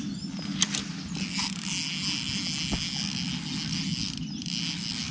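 A brief rustle at the start, then a steady high insect buzz over a low, even hum, with a couple of faint clicks.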